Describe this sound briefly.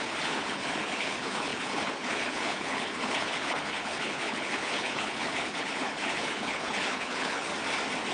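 A steady, even hiss like falling rain, with faint light knocks from a cleaver slicing duck gizzards on a wooden chopping block.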